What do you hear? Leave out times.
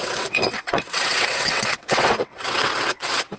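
Sandpaper rubbed by hand over the painted metal body and the blade of a small carpenter's hand plane, stripping old paint and rust before repainting. The rasping strokes come in runs broken by short pauses, with a few sharp clicks.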